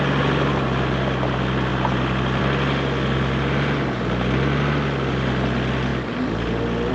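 Toyota Land Cruiser HDJ100's 4.2-litre straight-six turbo-diesel running steadily as the truck crawls over a loose-rock mountain track; the engine note drops about five and a half seconds in.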